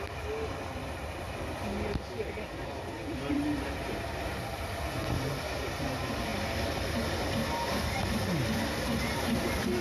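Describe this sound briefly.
GWR Castle class steam locomotive 7029 arriving.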